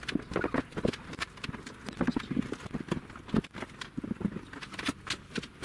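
Irregular wooden knocks and clatter as jarrah stand parts are handled and fitted together during a glue-up.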